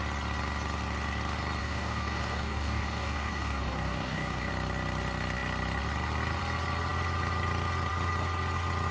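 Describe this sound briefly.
Homemade RC truck driving over gravel: a steady low engine-like hum over tyre crunch, with a motor whine that rises and falls with its speed.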